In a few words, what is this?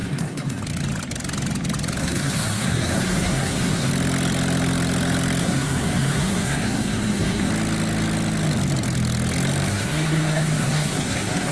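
aircraft engine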